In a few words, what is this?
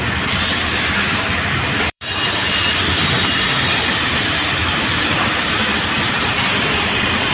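water sprayer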